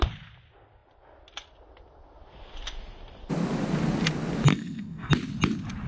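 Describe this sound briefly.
A volley of shotgun blasts from several hunters firing at geese.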